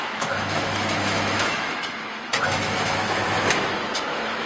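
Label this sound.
rebar bender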